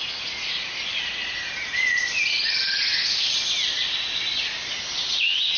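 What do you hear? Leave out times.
Forest ambience: birds chirping and calling over a steady high hiss.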